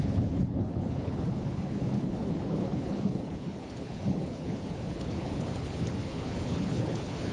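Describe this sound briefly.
Thunderstorm: long, continuous rolling thunder over steady rain.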